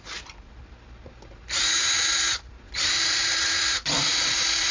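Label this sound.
cordless drill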